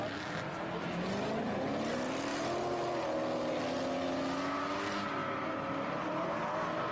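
Several stock-car engines running hard, their pitches rising and falling and overlapping as the cars accelerate and lift through the dirt-track corners.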